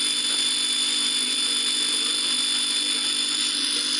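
Galena crystal radio heard through an amplifier's loudspeaker: a loud, steady hiss of static with a thin steady high whistle, on the coil tap that gives its best reception. The sound is very poor.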